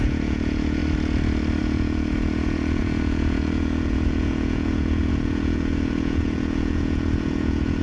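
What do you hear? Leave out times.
Dual-sport motorcycle engine running steadily while riding at cruising speed.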